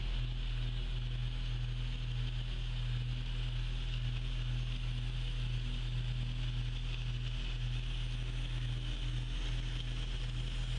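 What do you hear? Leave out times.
HO scale model train rolling along the track: steady electric-motor hum with the running noise of wheels on the rails.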